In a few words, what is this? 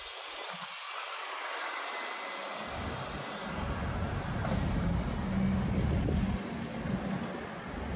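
bus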